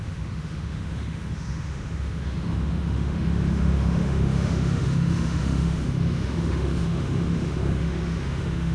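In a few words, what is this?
engine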